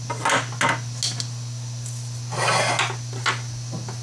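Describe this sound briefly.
Small plastic track parts being slid along and knocked against an aluminium curtain-track rail.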